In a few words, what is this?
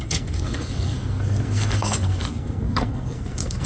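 zipper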